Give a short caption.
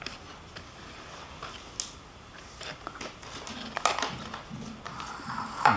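Spoon clicking and scraping against the dish as a mouthful of fried rice with shredded chicken is scooped up and eaten, with close-up chewing sounds; the sharp clicks are scattered and irregular.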